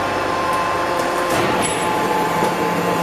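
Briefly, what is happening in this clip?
Shisha charcoal briquette press running: a steady machinery hum with a few sharp clanks.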